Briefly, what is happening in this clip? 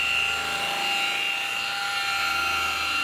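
Variable-speed high-speed rotary buffer with a yellow wool pad, running steadily against a painted car panel with a constant high motor whine. This is the first, cutting-compound step of buffing out color-sanding scratches.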